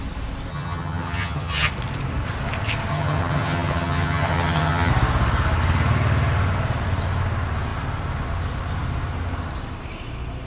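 A passing vehicle: a low engine rumble that swells to a peak about five and a half seconds in, then fades away. A few sharp clicks come about one and a half seconds in.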